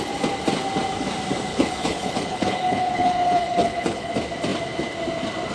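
Southeastern Class 375 Electrostar electric multiple unit passing close below, its wheels clicking in quick irregular succession over rail joints and pointwork. A whine from the train's traction equipment falls slowly in pitch, with a faint high steady tone above it.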